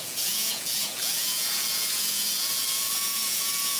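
Ratchet wrench being worked on a rusted bolt of a truck chassis cross member, over a steady high hiss.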